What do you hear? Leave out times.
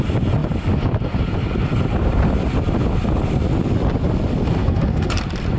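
Wind rushing over the microphone of a camera on a road bike at race speed: a steady, loud, low rumble with a few faint ticks.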